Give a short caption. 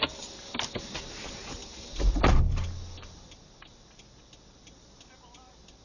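Clicks and knocks inside a stopped car.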